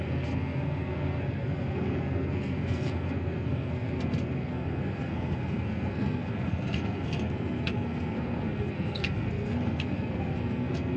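Claas Arion 650 tractor's six-cylinder diesel engine running steadily at working speed, heard from inside the cab, with scattered light clicks and rattles.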